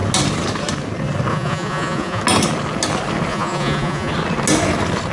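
A metal spoon stirring chopped ash gourd in a steel frying pan, clinking against the pan four times over a low steady background noise.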